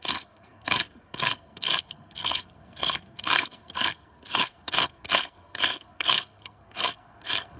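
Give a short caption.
A flat metal scraper blade is dragged in short repeated strokes over the bark of a lichen-covered tree trunk, scraping the lichen off.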